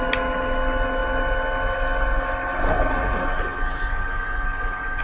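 A steady hum of several tones throughout, with a few light clicks and handling noises as a hand cream container is opened.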